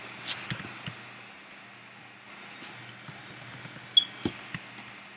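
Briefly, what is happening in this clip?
Scattered light clicks and taps of computer input while painting digitally.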